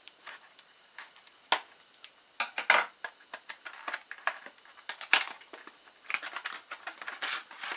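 Small cardboard SSD box being handled and opened by hand: irregular clicks, taps and short scrapes of cardboard and packaging.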